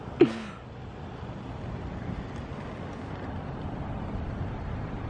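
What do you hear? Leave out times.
Steady outdoor background noise, an even hiss over a low rumble.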